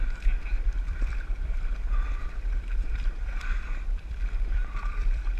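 Muddy water sloshing and splashing as a runner crawls and wades through a shallow mud pit, picked up by a head-mounted GoPro Hero3 under a steady low rumble.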